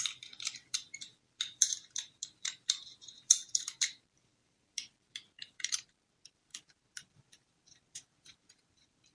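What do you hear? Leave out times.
Threaded metal barrels of a Conrad Götz violin chinrest turned by hand: irregular small clicks and scrapes of the threads and fingers.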